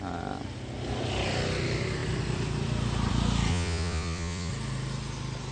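A motor vehicle engine running nearby, growing louder to a peak about three to four seconds in and then easing off as it passes.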